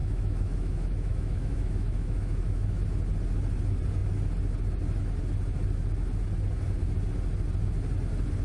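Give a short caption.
Toyota AE86's five-valve 4A-G engine idling steadily, heard from inside the cabin.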